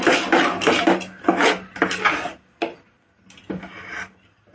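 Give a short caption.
Steel ladle stirring dosa batter in a steel pot, clinking and scraping against the metal.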